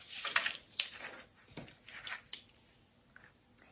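A sheet of vellum rustling and crinkling as a flap is folded up and creased flat by hand, in a series of short scrapes that die down near the end.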